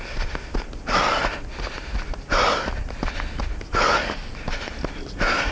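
A jogger's heavy, rhythmic breathing, loud close-up exhalations about once every second and a half, with faint footfalls on a snowy track.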